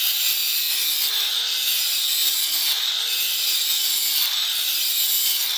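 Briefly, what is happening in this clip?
Handheld angle grinder with an abrasive disc grinding the steel blade of a long bolo, a steady grinding hiss over the motor's whine. The motor pitch keeps dipping and recovering as the disc is worked along the blade.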